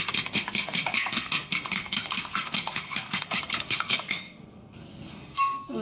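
A fork beating eggs in a ceramic bowl: fast, even clicking strokes of metal against the bowl, about eight a second, stopping about four seconds in. Near the end comes a single ringing tap of the fork on the bowl.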